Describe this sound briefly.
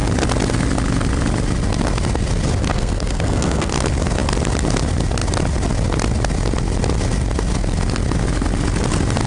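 Motorcycle engine running steadily while riding, a low hum with wind noise rushing over the microphone.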